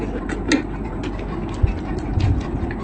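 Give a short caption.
Crisp panipuri shells cracking and crunching during eating.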